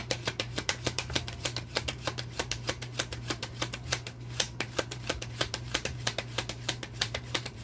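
A tarot deck being shuffled by hand: a fast, uneven run of crisp card snaps, several a second, over a steady low hum.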